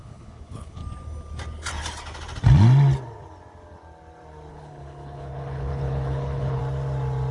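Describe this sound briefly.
Ferrari F430's V8 engine idling.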